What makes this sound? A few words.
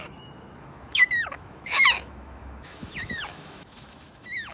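cockatoo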